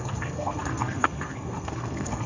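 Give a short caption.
Water trickling, dripping and splashing off a fishing net as it is hauled in over the side of a wooden boat.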